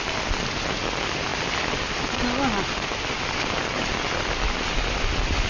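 Steady rain falling on dense forest foliage and a wet road, an even hiss with no break.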